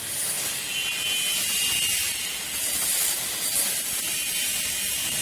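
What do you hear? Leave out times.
Electric saw of a wood-block cutting machine running and cutting pressed wood-chip blocks: a steady high hissing whine that swells and eases several times.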